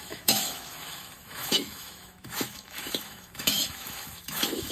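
Metal spatula scraping across a dry iron pan and tossing puffed lotus seeds (makhana) as they dry-roast, in several quick strokes about a second apart, with the light seeds rattling against the metal.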